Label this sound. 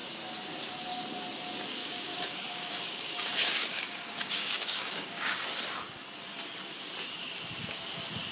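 water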